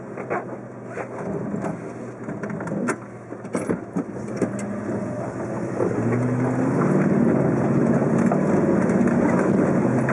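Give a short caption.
V8 Nissan Patrol GQ's engine working at low revs as it crawls up a rocky off-road track, heard from inside the cab, with frequent clicks and knocks from rocks under the tyres.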